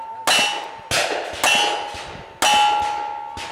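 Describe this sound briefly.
A rapid string of about two dozen pistol shots. Each shot is answered by the ringing clang of a struck steel target, and the plates ring at different pitches.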